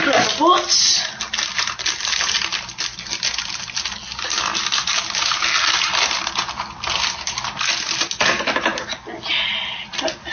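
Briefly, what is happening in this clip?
Plastic bag of foam Nerf darts crinkling as it is handled and cut open with scissors, with scattered small clicks and a few sharp knocks.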